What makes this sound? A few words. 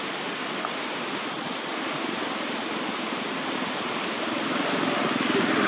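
ambient noise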